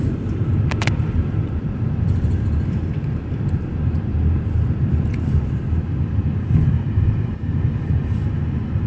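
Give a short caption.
Car cabin noise while driving slowly: a steady low rumble of engine and tyres on the road.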